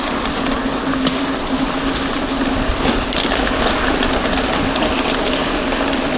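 Mountain bike rolling at a steady speed: a steady droning hum over tyre and wind noise, with a few light knocks from the bike.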